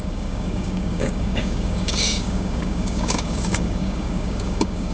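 Freight train rolling past a grade crossing: a steady low rumble with scattered clicks and a brief hiss about two seconds in.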